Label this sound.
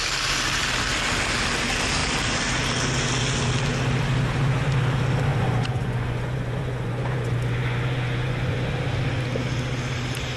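wind and train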